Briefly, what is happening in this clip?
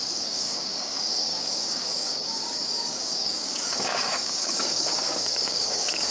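A large flock of Bohemian waxwings calling together overhead: a continuous, high, buzzy trilling chorus from many birds at once.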